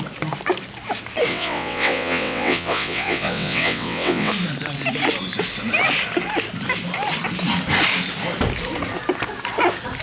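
Newborn Rhodesian Ridgeback puppies squeaking and whimpering in many short, overlapping cries that bend up and down in pitch while they nurse, with wet suckling clicks throughout.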